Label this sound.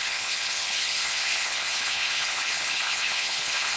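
plasma cutter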